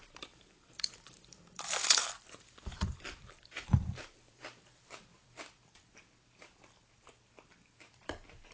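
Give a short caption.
Close-up crunchy bites and chewing of crispy fried chicken, with scattered crackles and a few dull thumps.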